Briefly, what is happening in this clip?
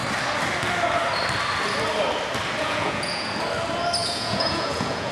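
Basketball game in a large, echoing gym: a ball bouncing on the hardwood and voices of players and onlookers throughout.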